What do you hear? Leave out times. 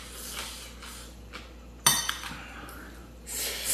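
Eating utensils clinking and knocking against cookware and dishes during a ramen meal.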